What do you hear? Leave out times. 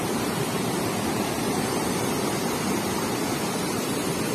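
Steady rushing of white water cascading over boulders in a rocky mountain waterfall.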